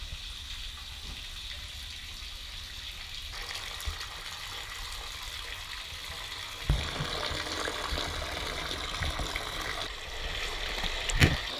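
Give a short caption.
Shower water spraying steadily into a bathtub, heard through a waterproof camera housing, with a few sharp knocks along the way.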